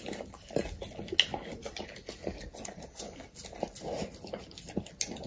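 Alaskan malamute licking and eating food from a bowl: faint, irregular licks, smacks and small clicks.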